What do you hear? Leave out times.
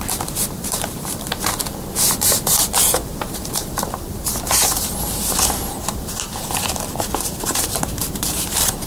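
A sheet of A4 paper being folded by hand: irregular rustling and crinkling, with short sharp crackles as the folds are pressed and creased.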